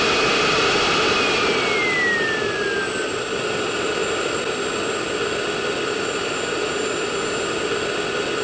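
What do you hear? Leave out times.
Small JetCat model jet turbine running at idle with a steady high whine.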